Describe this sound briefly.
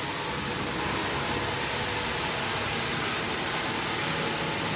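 Steady rushing machine noise that holds one even level throughout, with no strokes or changes in pitch.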